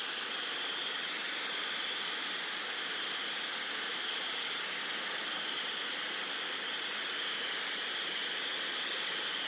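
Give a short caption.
NLB Spin Jet rotary water-jetting head firing 40,000 psi water at a concrete floor: a loud, continuous hissing roar with high whistling tones that drift slightly in pitch.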